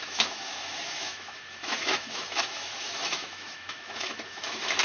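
Brown paper bag rustling and crinkling in short, irregular scrapes as a long piece of red cloth is pulled out of it hand over hand.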